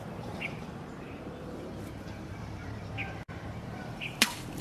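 Hand-forged knife, its blade made from a tractor disc, swung into a hanging plastic bottle of water: a sharp hit about four seconds in, then a louder cluster of hits and splashing near the end. Short bird chirps repeat in the background before it.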